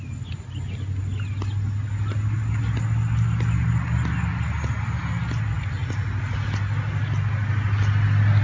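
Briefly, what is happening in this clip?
A car passing by.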